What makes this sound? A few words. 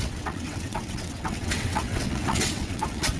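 gas engine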